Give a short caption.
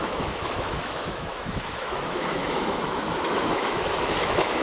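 Sea waves washing against shoreline rocks, with wind buffeting the microphone.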